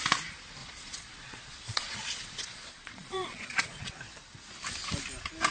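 Rescue handling noise at a well shaft: scattered knocks, clicks and rustling of rope and gear as a dog is hauled up, with a few brief fragments of voice.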